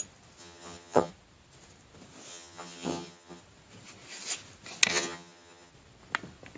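Handling of small metal engine parts, a piston and connecting rod, set down on a paper towel over a wooden bench: scattered clicks and light knocks with some rubbing. The sharpest click comes about half a second in, and a quick cluster of clicks about four and a half seconds in.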